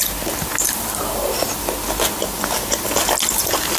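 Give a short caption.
Close-miked chewing of grill chicken: many short, wet mouth clicks and smacks at an uneven pace, with no talking.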